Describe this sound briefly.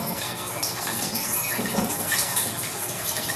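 Steady rushing noise like running water, with fine crackles and a faint low hum.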